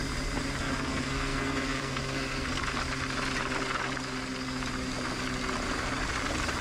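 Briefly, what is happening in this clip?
Mountain bike rolling fast downhill on a loose, rocky dirt fire road: a steady rush of wind and tyre noise over gravel.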